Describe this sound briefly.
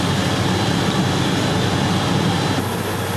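Steady industrial din of a glassblowing factory floor: glass furnaces and blowers running with a constant hum.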